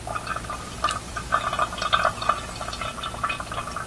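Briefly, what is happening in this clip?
Water trickling and dripping through the lid of a Cuisinart stainless thermal coffee carafe as it drains past the lid's float into the pot.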